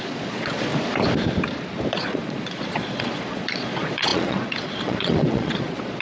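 Footsteps crunching across a beach, an uneven run of crunches and small clicks.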